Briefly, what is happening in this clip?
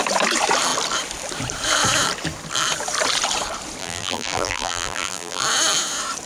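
Kayak paddle strokes: a double-bladed paddle dipping into calm water and pulling through.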